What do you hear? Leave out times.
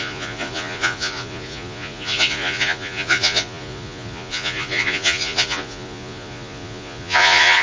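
Utensils scraping and tapping against a stainless steel mixing bowl as cake batter is spooned into paper cupcake liners in a muffin tin: scattered light clicks and scrapes.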